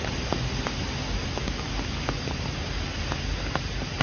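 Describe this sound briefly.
Steady rain falling through tree foliage: a constant hiss broken by scattered sharp ticks of single drops striking close by.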